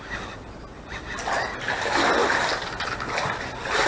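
A hooked white crappie splashing and thrashing at the water's surface on the line, in uneven bursts, with the biggest splash near the end.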